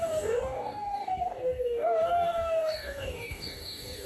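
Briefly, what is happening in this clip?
Small dog howling.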